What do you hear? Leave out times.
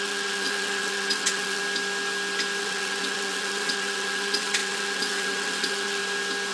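Steady electrical hum made of several constant tones.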